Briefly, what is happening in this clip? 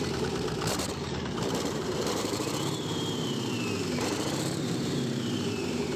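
International DVT573 V8 diesel engine running open on a stand, revved up and dropped back several times by hand on the throttle linkage, its pitch rising and falling with each blip.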